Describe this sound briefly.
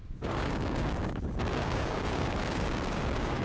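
Wind buffeting a phone microphone.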